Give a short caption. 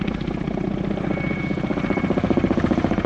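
Kamov Ka-32 coaxial twin-rotor helicopter flying low overhead, its rotor noise mixed with a turbine whine that slides slightly lower in pitch.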